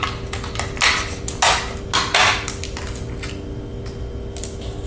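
Clear adhesive tape being pulled off a Scotch tape dispenser and torn off, four quick rips between about one and two and a half seconds in.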